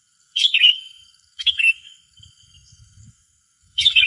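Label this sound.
bulbul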